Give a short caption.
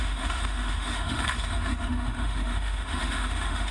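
Mitsubishi Lancer Evolution IX rally car's turbocharged four-cylinder engine running hard, heard from inside the cabin, mixed with steady tyre and gravel noise.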